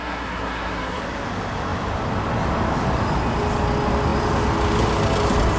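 A low rumbling noise, traffic-like, swells steadily over several seconds, with faint held tones joining about halfway, and cuts off suddenly at the end. It is a sound-design build across a scene change.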